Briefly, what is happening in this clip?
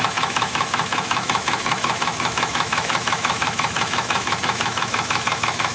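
Wilesco D24 toy steam engine running.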